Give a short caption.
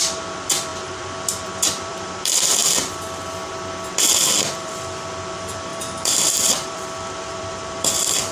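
Stick (arc) welder tack-welding steel strip for a hexagonal paving-block mould.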